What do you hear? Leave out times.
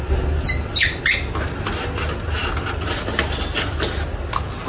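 Polystyrene foam packaging squeaking and creaking as an iron is pulled out of it, with scattered light knocks and rustles.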